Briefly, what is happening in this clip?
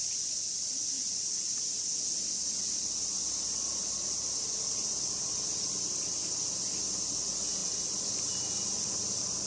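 Steady, high-pitched insect chorus chirring without a break.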